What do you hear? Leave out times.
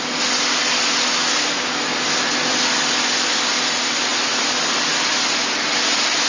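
Arc welding in a fenced welding cell: a steady, loud hiss over a faint low hum, dipping briefly a few times as the arc pauses.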